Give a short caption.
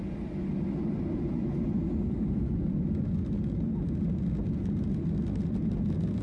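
Cabin noise of a Boeing 737 airliner.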